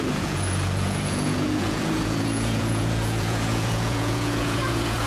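KTM X-Bow's turbocharged 2.0-litre four-cylinder engine idling steadily, a low even hum.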